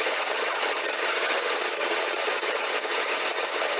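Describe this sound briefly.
Steady background hiss with a faint low hum, unchanging throughout, with no distinct events.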